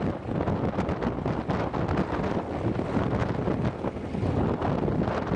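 Antonov An-2's nine-cylinder radial engine (ASh-62IR) running at a steady level with an uneven, popping texture, mixed with wind buffeting the microphone.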